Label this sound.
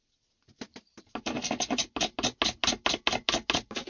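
bandsaw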